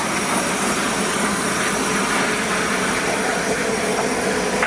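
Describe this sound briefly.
Rebuilt Merchant Navy class steam locomotive 35028 Clan Line pulling slowly away with its Pullman coaches: steady hiss of steam and the clatter of wheels on the rails.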